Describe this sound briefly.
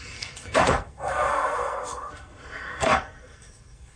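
Oracle card deck being handled and shuffled.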